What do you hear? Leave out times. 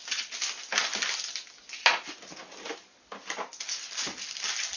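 Plastic food packaging crinkling and rustling as it is handled.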